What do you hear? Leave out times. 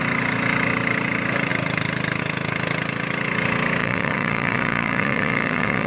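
Engine-driven portable rice thresher running, with a steady engine note over the rushing noise of stalks going through the drum.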